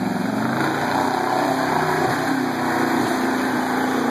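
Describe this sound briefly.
1979 Ford Bronco's V8 engine revving as the truck crawls down into and through a deep dirt rut.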